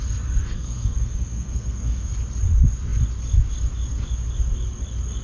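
Insects trilling steadily in a high, even tone over a low background rumble, with a single dull thump about two and a half seconds in.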